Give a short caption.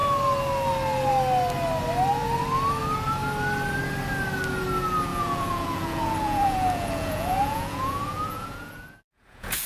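Fire engine siren heard from inside the cab.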